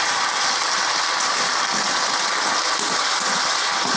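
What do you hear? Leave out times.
Noodle stir-fry sizzling in a wok as it is tossed and mixed, with scattered clicks and scrapes of utensils against the pan.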